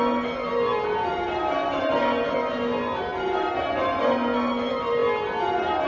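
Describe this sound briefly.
Ten church bells rung full-circle in change ringing, the ten of a minor-key set within a mixed-founder light ring. The strikes fall in row after row from the highest bell to the tenor, heard from the ringing chamber below.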